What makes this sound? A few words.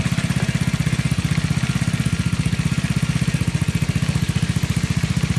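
scooter exhaust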